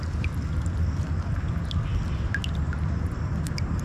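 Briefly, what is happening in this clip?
Water dripping and trickling from a lifted crab pot's netting into the river: scattered small plinks over a low steady rumble.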